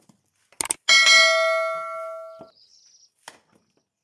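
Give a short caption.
Axe blows splitting firewood on a chopping block.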